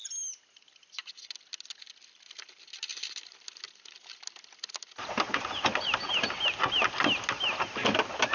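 Light clicks and taps of hands handling the door opener's plastic control box, faint at first and louder from about halfway, with a run of quick high chirps from birds. Near the end a rooster starts crowing loudly.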